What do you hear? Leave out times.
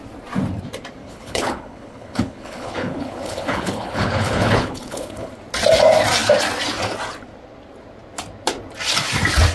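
Intermittent clattering and scraping of hard objects being handled, in irregular bursts with quiet gaps between.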